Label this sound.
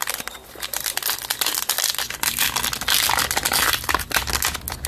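card pack wrapper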